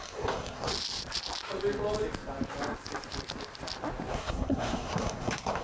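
Hands handling a printed plastic sign-face sheet on a worktable: rustling and crinkling of the sheet with many scattered taps and clicks.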